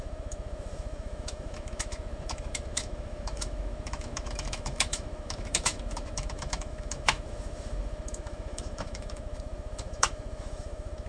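Typing on a computer keyboard: irregular keystrokes that come in a quick run about three and a half to five and a half seconds in, then a few single sharper clicks, over a steady low hum.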